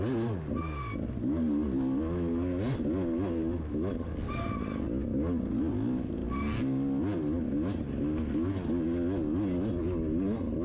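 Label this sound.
dirt bike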